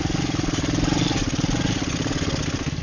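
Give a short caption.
Small single-cylinder pit bike engine running under way on a dirt track, its pitch rising and falling as it revs, over a heavy low rumble from the ride.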